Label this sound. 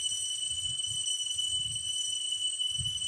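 bell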